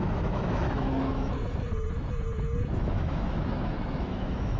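Steady city street ambience: a low rumble of road traffic.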